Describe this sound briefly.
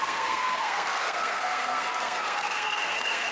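Audience applauding steadily, with short cheers and whoops heard over the clapping.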